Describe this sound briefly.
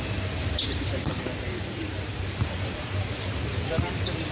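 Volleyball being hit and bouncing: a series of separate sharp slaps, irregularly spaced.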